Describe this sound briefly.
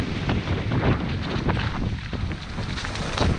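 Wind buffeting the microphone of a camera riding on a mountain bike descending a rough dirt singletrack, with frequent rattles and knocks from the bike over roots and stones.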